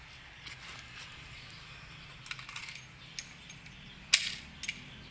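Metallic clicks and clacks of a .45 pistol being handled, a few scattered light clicks, a sharper one about four seconds in, and a quick run of three near the end.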